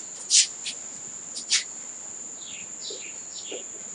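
Whiteboard marker handled with a few sharp clicks, then short squeaky strokes of the marker writing on a whiteboard near the end, over a faint steady high-pitched whine.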